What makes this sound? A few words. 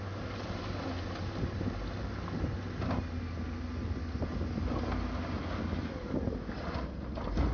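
heavy machinery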